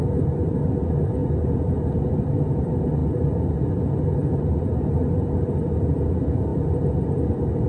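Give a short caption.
Steady cabin noise inside an Airbus A320 airliner in flight on descent: an even, low rumble and rush of engines and airflow, unchanging throughout.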